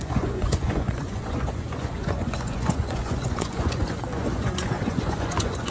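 Footsteps of a file of soldiers in full kit walking past on a sandy dirt trail: irregular boot falls and knocks, with equipment and slung rifles clicking and rattling.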